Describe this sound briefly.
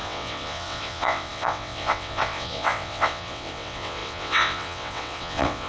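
Chicken hearts and chopped onion frying in a very hot pan, a steady sizzle, with a utensil clacking sharply against the pan at irregular intervals as they are stirred.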